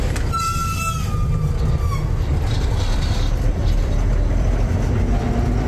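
A truck's diesel engine and drivetrain running under way, a loud steady low rumble heard inside the cab. About half a second in, a high whistling tone cuts in and slides slightly down in pitch for about a second and a half.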